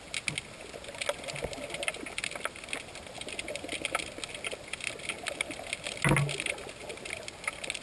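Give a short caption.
Sea water heard from a camera underwater along a rocky shore.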